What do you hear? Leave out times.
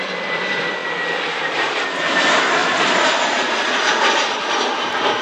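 Frontier Airlines Airbus A320-family jet on final approach with its gear down, its twin engines giving a steady roar with a thin whine that slowly falls in pitch as it passes.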